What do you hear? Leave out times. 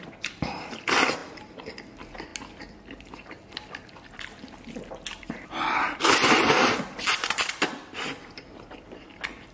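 Noodles slurped up from a bowl of soup in a dozen or so noisy gulps.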